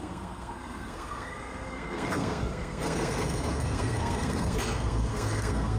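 A heavy vehicle's engine rumbling, growing louder about two to three seconds in, with two sharp knocks about halfway and near the end.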